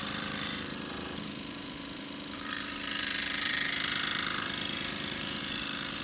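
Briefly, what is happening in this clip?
Benchtop scroll saw running, its fine blade stroking rapidly up and down through a thick block of wood over a steady motor hum. A rasp of cutting swells and fades in stretches as the block is fed into the blade and turned along the curves.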